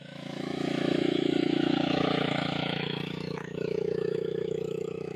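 Small quad bike engine running as the bike is ridden, fading in over the first second, dipping briefly a little past halfway, then picking up again.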